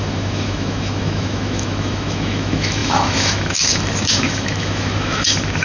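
Hands handling graphics-card cooler parts and a small scrap of film on a workbench: a faint steady hum at first, then from about three seconds in a soft rustle and three sharp clicks.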